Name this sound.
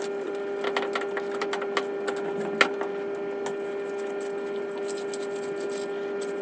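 plastic handling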